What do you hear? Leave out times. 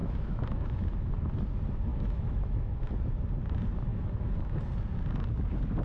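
Wind noise on the microphone over a steady low rumble from a mountain bike riding fast down a dirt singletrack, with frequent sharp clicks and rattles as the bike runs over roots and bumps.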